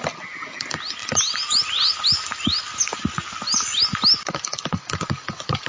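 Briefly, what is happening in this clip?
Irregular sharp taps and clicks close to the microphone, scattered unevenly throughout.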